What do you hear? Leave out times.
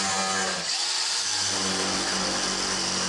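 Angle grinder with an abrasive disc grinding along the edge of steel square tubing.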